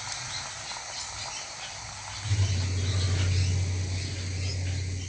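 Spinach fritter batter sizzling as it deep-fries in hot oil in a frying pan, with small crackles. About halfway through, a loud, low steady hum comes in under the sizzle.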